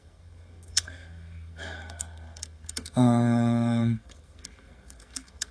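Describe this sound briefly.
Small clear plastic crystal puzzle pieces clicking and tapping against each other as they are handled and pressed into place, in irregular scattered clicks.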